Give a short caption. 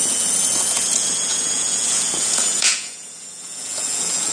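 Small kitchen knife cutting through yardlong beans held over a wooden chopping board: a few faint clicks and snaps over a steady hiss.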